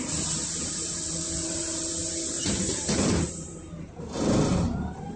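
Cabin sound of a LiAZ 5292.67 city bus with its YaMZ-53624 natural-gas engine running, under a steady hiss. Two short, louder rushes of noise come about two and a half and four seconds in, with a brief quieter dip between them.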